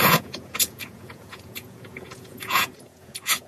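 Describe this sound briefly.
Janchi-guksu, thin wheat noodles in broth, eaten close to the microphone.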